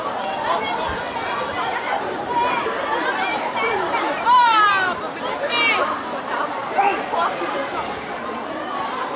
Cour, collège de Saint-Estève, Pyrénées-Orientales, France - Récréation, ambiance 2
Preneur de son : Etienne
March 2011